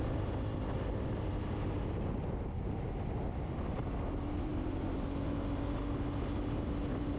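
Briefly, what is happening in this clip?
Motorcycle engine running at road speed with wind rushing over the microphone, the engine note rising and falling with the throttle.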